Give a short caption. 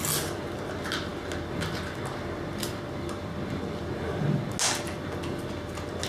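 Adhesive tape being pressed and smoothed by hand around a plastic Kinder Joy egg shell: faint rustles and light plastic ticks.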